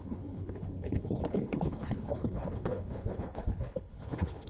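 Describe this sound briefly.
Plastic inner door trim panel of a Mercedes C-Class W206 being pressed onto the door.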